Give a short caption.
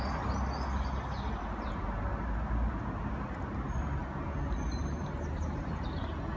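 Outdoor ambience: small birds chirping in short high calls over a low steady rumble.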